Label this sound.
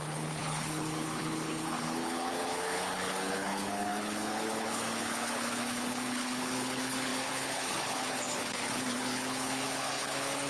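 race car engine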